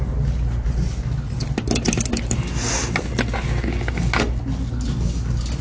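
A few light clicks and rustles of costume jewelry and small plastic bags being handled at a glass display case, the sharpest about four and a half seconds in, over a steady low hum of the room.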